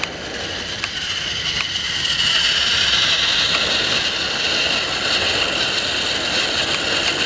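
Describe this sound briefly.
Battery-powered Trackmaster toy train motors whirring as the engines run along plastic track, with occasional sharp clicks.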